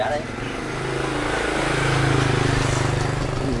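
Engine of a motorbike going by on the road, a steady low hum that grows louder over the first couple of seconds and eases slightly near the end.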